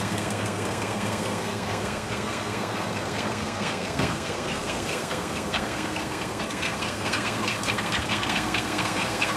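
Convey-All TC1020 portable belt conveyor running on its three-phase electric motor: a steady mechanical hum with the rush of the moving belt. About halfway through, a rapid ticking comes in and grows denser toward the end.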